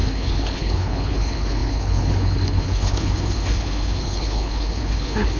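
Forest ambience: a steady, thin, high insect drone over a constant low rumble, with a few faint clicks and rustles.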